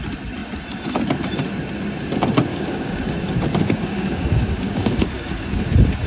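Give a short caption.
Ride-on miniature train rolling along its track: a steady low rumble with occasional sharp clicks.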